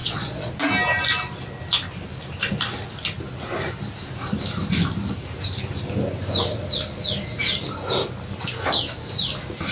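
A bird calls a run of about nine short chirps, each falling in pitch, in the second half. Earlier comes one sharp clink, the loudest sound, and throughout there are faint clicks of fingers mixing rice on steel plates.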